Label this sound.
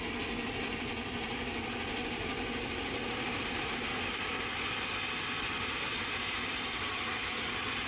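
steam engine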